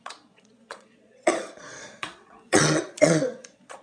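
A person coughs three times, the last two coughs close together and the loudest. Between them come a few light clicks from slime being patted and kneaded by hand.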